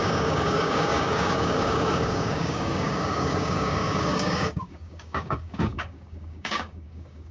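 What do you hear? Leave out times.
Hose-fed gas torch burning steadily with a rushing hiss as it heats copper pipe and brass fittings for soldering.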